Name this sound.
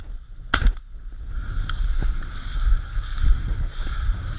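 shotgun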